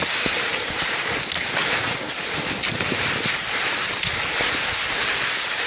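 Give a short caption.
Footsteps on a wet, snowy road in rain.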